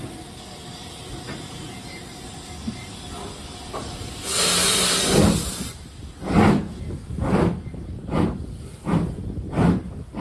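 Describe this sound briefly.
Steam locomotive pulling a train away, heard from a carriage window: a low steady hiss.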